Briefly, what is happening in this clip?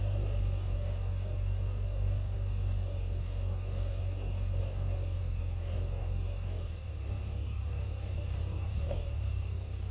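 Swamp buggy's engine running steadily while the machine drives on its low-pressure tires, a loud deep drone.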